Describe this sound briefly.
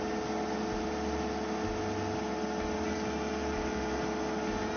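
Excavator's diesel engine running steadily, heard from inside the cab, with a steady whine over a low uneven rumble.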